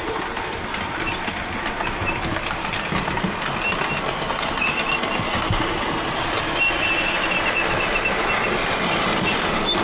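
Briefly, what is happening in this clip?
OO gauge DC model of the steam locomotive Blue Peter running round a layout hauling Pullman coaches: the steady running noise of the motor and wheels on the track, with many small clicks from the wheels over the rails.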